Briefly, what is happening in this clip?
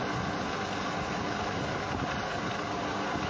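Military helicopter hovering, its rotor and engine making a steady drone.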